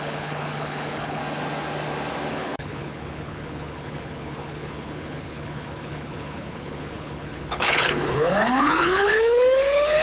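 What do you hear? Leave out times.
Steady machinery hum with a few clicks, changing abruptly several times.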